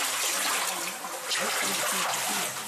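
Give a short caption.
Water splashing and sloshing steadily as rubber boots wade through a narrow, wet-floored tunnel.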